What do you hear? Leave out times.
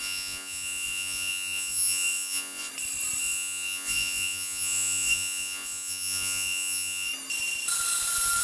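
Power tools working wood: a steady high whine over rough cutting and grinding noise.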